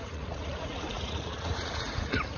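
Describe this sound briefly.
Wind buffeting the microphone over small waves washing on a pebble shore.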